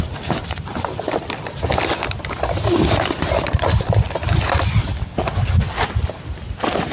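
Rustling of a nylon drawstring bag and the clatter of things inside it being rummaged through by hand: irregular clicks, scrapes and swishes, with a sharp knock about four and a half seconds in as the loudest sound.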